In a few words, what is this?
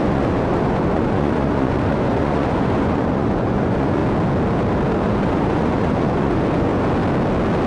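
wind noise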